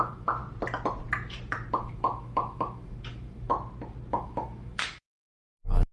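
A quick, uneven run of finger snaps, about three or four a second, ending in a louder snap just over four and a half seconds in. The sound then cuts off, apart from one short low thump about a second later.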